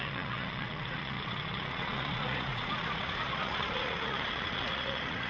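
Diesel engine of a DAF XF tractor unit running as the truck rolls slowly past, a steady low hum that fades about halfway through, over a continuous noisy din.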